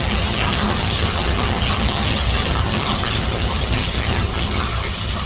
refrath, lustheide, garagenabfluss bei regen
garagenabfluss und dach bei starkem regen
soundmap nrw - social ambiences - sound in public spaces - in & outdoor nearfield recordings